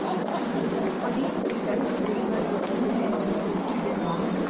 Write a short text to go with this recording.
Second part of my time in the market